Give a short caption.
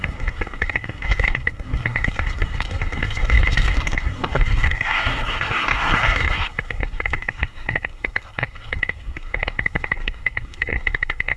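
GT Force X Expert full-suspension mountain bike ridden fast down a dirt and gravel trail: a steady low rumble from the tyres and the ride, with a fast clicking rattle from the bike, louder in patches.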